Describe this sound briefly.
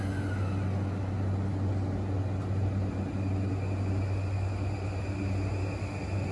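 JR E235-1000 series electric train at a station platform, giving a steady low hum.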